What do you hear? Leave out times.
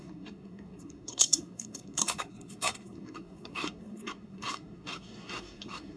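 A person biting into and chewing a turkey sandwich close to the microphone.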